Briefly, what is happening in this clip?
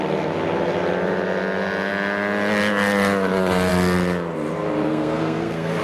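Several outlaw racing kart engines running at race speed around the track, several tones rising and falling as the karts accelerate down the straights and lift for the corners.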